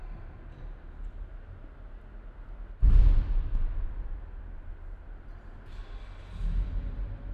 cologne, heumarkt, tiefgarage
tiefgarage mittags, ein paar fahrzeuge, türen schlagen, der kassenautomat
soundmap nrw: social ambiences/ listen to the people - in & outdoor nearfield recordings